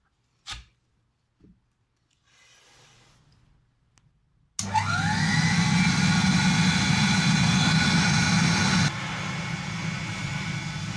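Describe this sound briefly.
A few light knocks and clinks as chrome wand tubes are handled.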